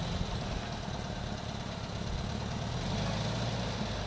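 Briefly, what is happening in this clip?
A 1975 Volkswagen Type 2 bus's air-cooled flat-four engine running at low revs as the bus creeps slowly forward, swelling a little in level now and then.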